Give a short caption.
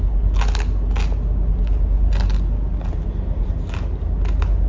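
Eating sounds: chewing and biting into a crusty toasted bun and tearing it apart, with a spoon and fork clicking and scraping against a small metal dish.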